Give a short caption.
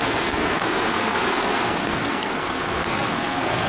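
Sea waves washing steadily against shoreline rocks, with wind buffeting the microphone in a few low gusts.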